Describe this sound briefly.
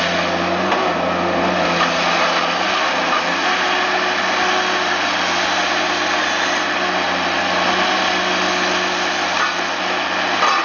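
Tigercat harvester's diesel engine and hydraulics running continuously under load as its Waratah 624 Super head works pine logs. The pitch of the machine shifts up and down as the head and boom move.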